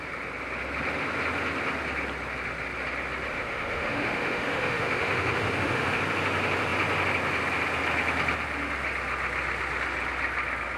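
Engine of a Chevrolet K30 maintenance truck running steadily as the truck drives slowly up across the yard.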